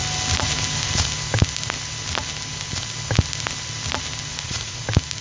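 Vinyl record surface noise: the stylus riding the groove, with sharp pops about once a second over a faint low hum, fading out near the end.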